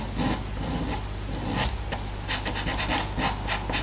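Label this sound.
pastel pencil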